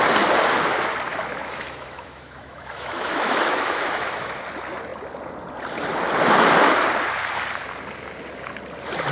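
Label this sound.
sea waves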